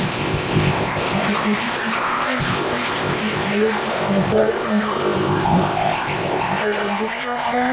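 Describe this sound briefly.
Rally cars with turbocharged four-cylinder engines driven flat out, the engine note rising and falling sharply through gear changes and lifts, with tyres squealing as a car slides sideways.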